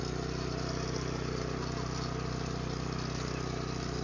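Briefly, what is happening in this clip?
Yard Machines rototiller's small single-cylinder gasoline engine running steadily under load as its tines churn through the soil, an even, unchanging drone.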